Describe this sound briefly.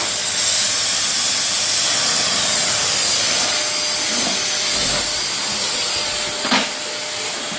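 Bagless cylinder vacuum cleaner running steadily with a thin whine as its floor head is pushed over a laminate floor, with a few sharp knocks along the way.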